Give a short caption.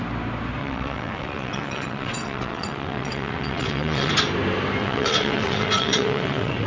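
Scattered metallic clinks and taps of the rear brake backplate assembly and hand tools being handled at the axle housing, over a steady rumbling background with a low hum that drifts in pitch.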